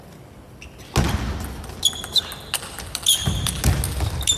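Table tennis rally. After about a second of quiet, the ball clicks sharply on the bats and table, shoes squeak briefly on the court floor several times, and feet thud on the floor.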